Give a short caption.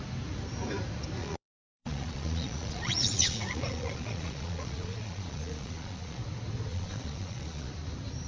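Macaques calling.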